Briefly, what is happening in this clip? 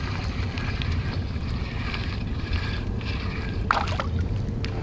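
Spinning reel being cranked to bring in a hooked fish, under a steady low rumble of wind on the microphone.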